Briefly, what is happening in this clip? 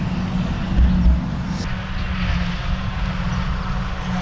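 Claas Jaguar 950 self-propelled forage harvester chopping grass, with a Fendt tractor pulling the silage wagon alongside: a steady, even engine-and-chopper drone.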